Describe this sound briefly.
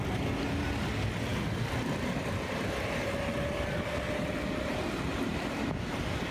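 Steady road-traffic noise from motorcycles and auto-rickshaws, heard from a moving bicycle, with wind on the microphone.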